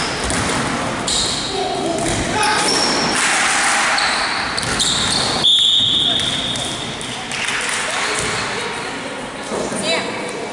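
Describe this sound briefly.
A basketball game on an indoor court: the ball bouncing on the wooden floor and sneakers squeaking.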